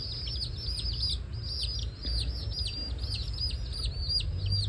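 Several domestic baby chicks peeping continuously, a rapid overlapping stream of short, high, downward-falling cheeps, several each second, over a low rumble.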